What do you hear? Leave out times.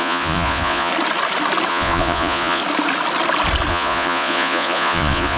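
Small rocky stream rushing steadily over stones while a water bottle is held under the current to fill, with a few brief low bumps.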